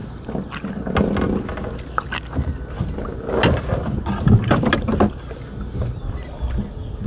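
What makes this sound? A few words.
boat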